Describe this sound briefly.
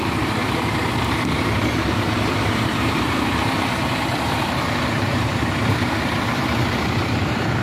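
The Detroit diesel engine of a 2021 Freightliner/Toyne fire-rescue truck idling steadily, with an occasional light click.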